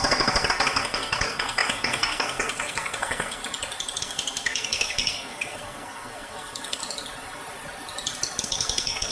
Castlecomer Discovery Centre, Kilkenny, Ireland
Bats feasting on river midgets, Soprano Pipstrelles, Daubentons Bats etc...